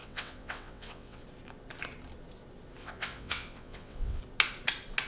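A deck of tarot cards being shuffled by hand: a run of short, soft flicks and slaps of cards against each other, busiest in the second half. A single dull low bump comes a little past halfway.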